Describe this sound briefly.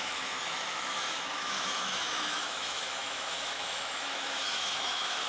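Handheld circular saw ripping plywood into long strips, in two cuts.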